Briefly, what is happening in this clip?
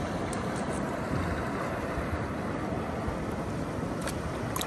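Seawater washing over shore rocks.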